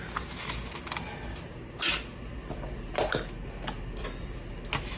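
Dollar bills and small objects being handled on a hard tabletop: a scatter of light taps, clicks and paper rustles, the sharpest tap about two seconds in and two quicker ones just after three seconds.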